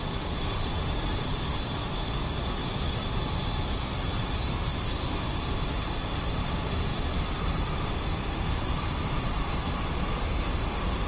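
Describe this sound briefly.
Steady drone of running plant-room machinery: electric-motor-driven centrifugal water pumps for the chillers, with a thin high whine on top.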